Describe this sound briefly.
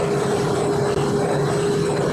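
Steady mechanical running noise: a constant rushing hum with one steady mid-pitched tone through it.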